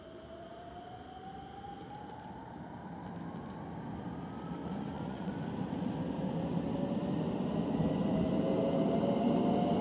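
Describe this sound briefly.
A 521 series electric multiple unit pulls away and accelerates past.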